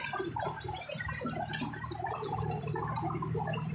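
Water splashing and dripping in many small irregular spurts, over a steady low hum.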